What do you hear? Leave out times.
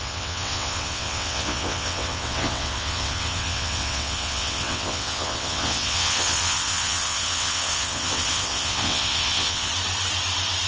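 Lipstick-cap three-part assembly machine running: a steady low hum and hiss with frequent light, irregular clicks and knocks from its moving parts and pneumatic cylinders.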